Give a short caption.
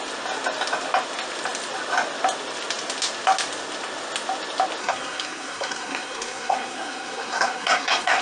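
Chopped onion and garlic sizzling in oil in a frying pan while a wooden spoon stirs them, knocking against the pan.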